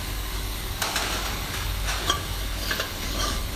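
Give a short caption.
Cab tilt pump tank housings knocking and clinking against each other and their tray as they are handled: a handful of short, sharp knocks.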